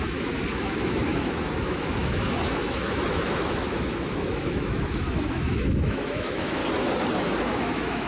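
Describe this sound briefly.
Small waves breaking and washing up on a sandy shore, a steady hiss of surf.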